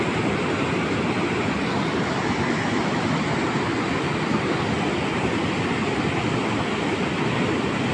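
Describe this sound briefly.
Muddy floodwater pouring over a low concrete weir, a loud, steady rush of churning water with no let-up.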